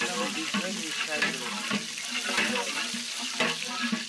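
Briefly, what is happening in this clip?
A long metal ladle stirring in a large aluminium pot, with a steady sizzle of hot oil frying green chillies and spice seeds.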